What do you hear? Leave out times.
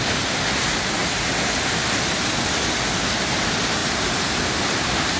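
White-water rapids rushing through a narrow rock channel.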